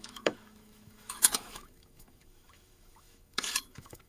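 Sharp metallic clicks and scrapes of a screwdriver used as a lever to turn a shroud turnbuckle on a sailboat, tensioning slack rigging. A few separate knocks, the loudest about half a second in, with more around a second and a half and near the end.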